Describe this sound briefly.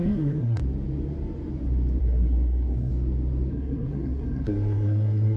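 Car engine and road noise from a moving car in traffic.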